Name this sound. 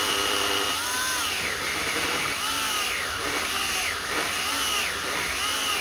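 chainsaw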